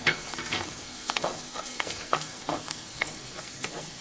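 Chopped onions and green chilli sizzling in hot oil in a clay pot, stirred with a spatula that scrapes and taps against the pot in quick, irregular strokes.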